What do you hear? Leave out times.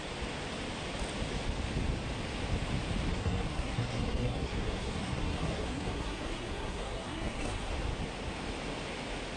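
Sea waves breaking and washing over a rocky shore, a steady rushing surf noise.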